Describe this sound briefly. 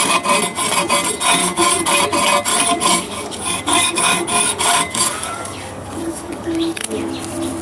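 Taro stolons (kochur loti) being peeled against the blade of a boti: a run of quick rasping, scraping strokes as the stringy skin is stripped off.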